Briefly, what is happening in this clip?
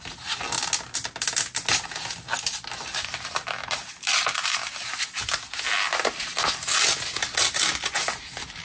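A sheet of patterned paper from a sticker book torn by hand in a series of short, irregular rips, with the paper crinkling as it is handled between rips.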